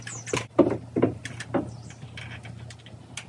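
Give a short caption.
Scattered, irregular light knocks and clicks of a person on a stepladder handling the wooden roof framing.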